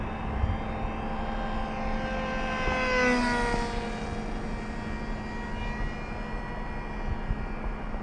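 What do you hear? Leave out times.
Small electric RC plane's brushless motor and pusher propeller whining in flight.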